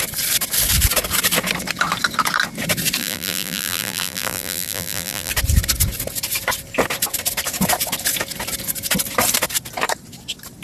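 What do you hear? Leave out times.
A brush scrubbing oily Mazda 3 starter motor parts in a metal tray of cleaning liquid: irregular scraping and rubbing, with scattered sharp clicks of metal parts knocking against the tray.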